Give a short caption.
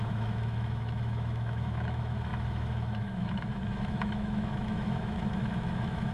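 Comco Ikarus C42B ultralight's propeller engine running steadily, heard from inside the cabin with air rushing past, its note shifting a couple of times with throttle changes on the approach.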